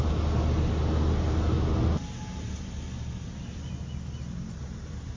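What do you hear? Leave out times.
Car cabin noise while driving: a steady, loud low rumble of engine and road noise.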